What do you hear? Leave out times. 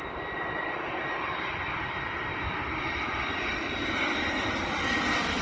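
Airbus A340-300's four CFM56 jet engines on landing approach, passing overhead.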